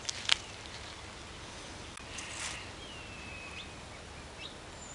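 Outdoor ambience: a steady faint hiss with a light rustle, two sharp clicks near the start, and a thin high whistle held for under a second about three seconds in.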